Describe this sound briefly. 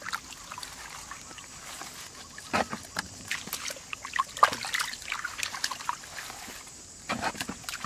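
Shallow muddy water sloshing and trickling as hands and a plastic basket scoop and stir through it, with irregular small splashes throughout.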